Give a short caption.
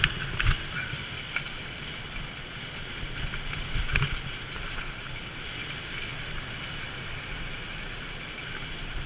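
Mountain bike rolling over a dirt and leaf-covered singletrack: a steady rumble from the tyres and frame, with the bike and camera mount knocking over bumps several times.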